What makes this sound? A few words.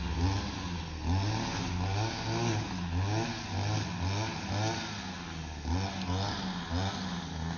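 brush cutter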